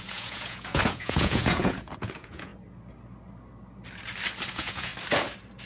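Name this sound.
toaster oven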